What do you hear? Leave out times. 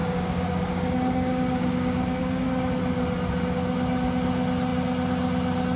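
Machinery heard from inside a cab: a steady low engine drone as a combine's unloading auger pours grain into a cart.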